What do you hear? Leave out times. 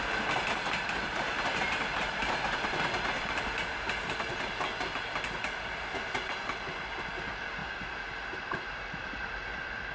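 A freight maintenance train of ballast hopper wagons and track-machine cars rolling past, its wheels clattering steadily over the rail joints.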